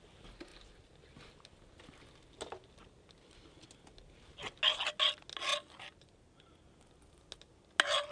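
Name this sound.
spoon and skillet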